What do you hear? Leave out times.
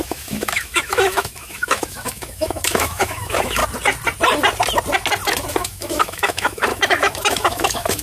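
A flock of hens clucking softly as they feed.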